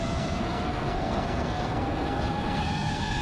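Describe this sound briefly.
DJI FPV drone's electric motors and propellers whining in flight.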